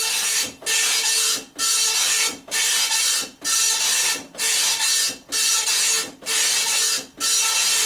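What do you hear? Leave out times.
Dot-matrix printer printing a graphic.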